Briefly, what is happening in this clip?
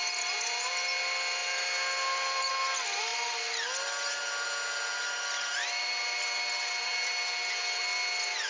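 Hoist winch of a segment launching gantry lifting a precast concrete box-girder segment.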